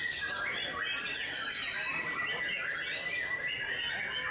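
Several white-rumped shamas (murai batu) singing at once, a dense chorus of loud, overlapping whistled and harsh phrases.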